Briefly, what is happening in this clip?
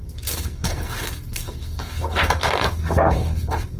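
Pages of a large picture book being turned and handled.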